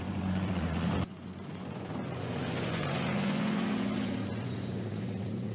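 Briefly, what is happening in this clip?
Leopard 2 tanks' V12 diesel engines running and revving as the tanks move.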